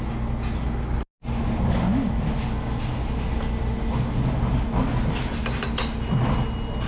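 Steady low mechanical hum, cut off briefly just before one and a half seconds in. A few sharp clicks and clatters come near the end.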